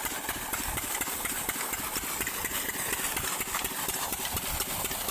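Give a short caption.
Single-cylinder diesel engine of a farm water pump set running steadily.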